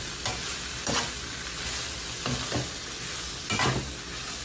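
Metal spatula stirring and scraping tempe sambal around a wok, with several sharp scrapes against the pan over the steady sizzle of the frying oil.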